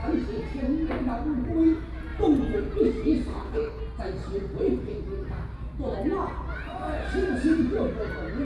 新興公園, Beitou District - Glove puppetry